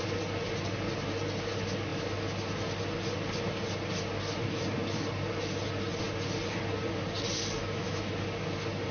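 Fingertips rubbing soft-pastel powder into paper in small circles, a faint dry scratchy rubbing. A short hiss comes about seven and a half seconds in, and a light bump near the end as the paper is shifted.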